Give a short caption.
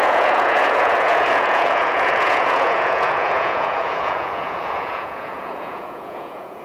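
Twin rear-mounted jet engines of a landing jet roaring in reverse thrust on the rollout.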